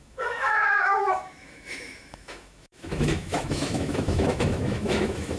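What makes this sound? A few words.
meow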